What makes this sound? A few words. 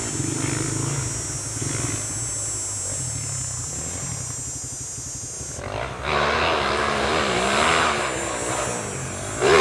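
dirt bike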